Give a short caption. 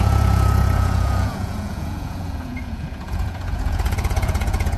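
Diesel engines of a JCB 3DX backhoe loader and tractors running, the engine sound swelling and easing as they work.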